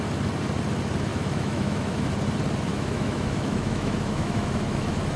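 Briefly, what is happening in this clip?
Ultralight aircraft in flight, heard from an onboard camera: a steady engine drone under heavy wind noise.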